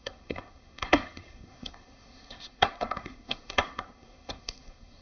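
Scattered light clicks and taps from a small hand screwdriver driving the mounting screws of a model railway point motor into its base, with the motor's casing handled under the fingers.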